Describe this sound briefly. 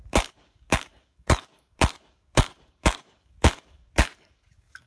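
Rapid pistol fire from a 9mm CZ SP-01.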